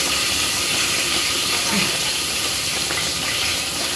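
Sour fish-and-vegetable soup (sinigang) boiling hard in a pan over a gas burner: a steady bubbling, sizzling hiss.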